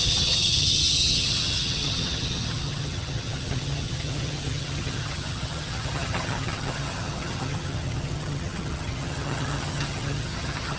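Wind buffeting a helmet-mounted camera's microphone over the steady low rumble of a downhill mountain bike running fast down a dirt trail. There is a brief hiss near the start.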